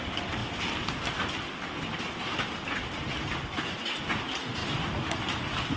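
Heavy hailstorm rain: a steady hiss with many sharp, irregular ticks of hailstones striking.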